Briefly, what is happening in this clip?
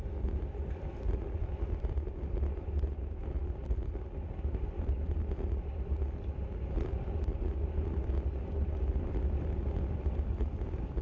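Wind buffeting the microphone of a camera on a bicycle racing at speed.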